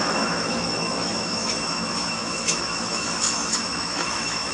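Steady high-pitched insect chorus, two even tones held throughout, with the tail of a passing aircraft's noise fading away at the start and a few faint clicks around the middle.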